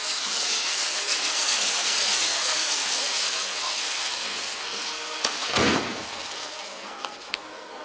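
Castillo fireworks set piece burning: the lances outlining the figure give a steady loud hiss and fine crackle that starts abruptly and slowly fades. A sharp bang comes about five and a half seconds in, with two small pops after it.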